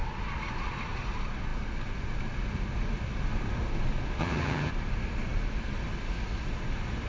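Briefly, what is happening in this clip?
Road and wind noise inside the cabin of a 2011 Chevy Volt driven hard on a track, with the tyres squealing in corners several times.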